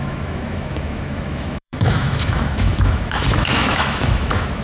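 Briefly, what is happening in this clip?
Table tennis rally.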